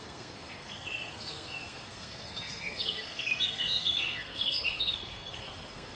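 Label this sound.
bird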